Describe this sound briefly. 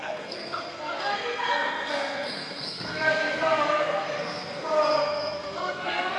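Basketball game on a hardwood gym floor: the ball bouncing, sneakers squeaking, and players and spectators calling out, echoing in the hall.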